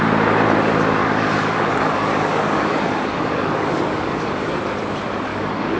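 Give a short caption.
City traffic.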